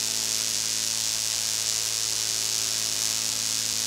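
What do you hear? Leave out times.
Broadcast dead air recorded on VHS: a steady low electrical hum with a ladder of fainter higher tones above it, under a constant bright hiss.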